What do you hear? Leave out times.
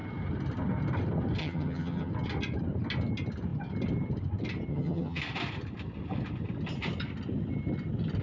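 Heavy diesel engine idling steadily, with scattered metallic clanks from chains and fittings being handled and a repeating short high-pitched beep.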